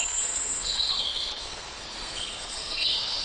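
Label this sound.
bird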